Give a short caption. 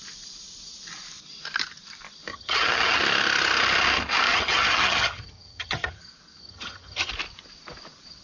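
Crickets and other insects drone steadily while PVC pipe is handled.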